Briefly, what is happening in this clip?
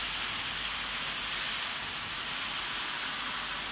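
Heavy rain pouring steadily onto a street and pavement, a dense, even hiss.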